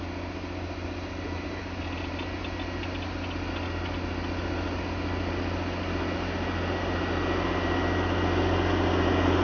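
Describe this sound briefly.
Two tractors' six-cylinder diesel engines working under ploughing load with a steady low drone.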